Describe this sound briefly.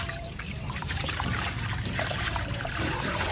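Soaked gritty sand block crunching and crumbling in the hands, wet grit and muddy water dribbling and splashing into a basin of water, with many small crackles.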